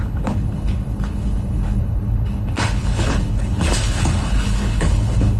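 Cardboard parcel being opened by hand: packing tape and cardboard flaps rustling and scraping, with one sharp snap about two and a half seconds in and denser rustling in the last couple of seconds.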